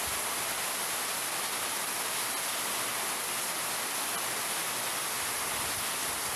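Steady hiss of room and recording background noise, even throughout, with no clear foreground sound.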